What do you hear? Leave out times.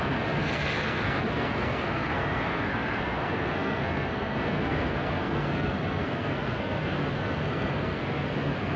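Bus engine running steadily at highway cruising speed, with tyre and wind noise, heard from inside the cab.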